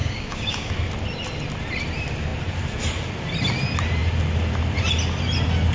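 Australian brush-turkey pecking in loose mulch, making small irregular clicks and rustles. Small birds chirp in the background over a low steady hum.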